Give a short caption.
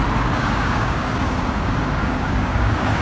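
Road traffic going by: a steady wash of car noise under a low engine hum, swelling as vehicles pass.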